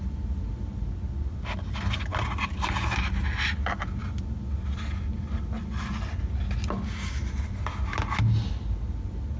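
Handling of a glitter-covered cardboard eyelash box: scraping and rustling as it is picked up and its lid opened, then a couple of sharp taps near the end, the last with a low thud, as it is shut and set back down.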